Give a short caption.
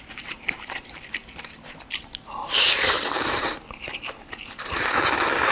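Close-miked eating of galbitang.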